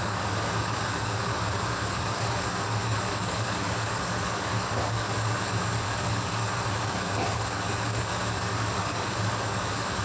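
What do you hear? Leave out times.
Hot air rework station blowing steadily over a laptop logic board: an even hiss of air over a constant low hum.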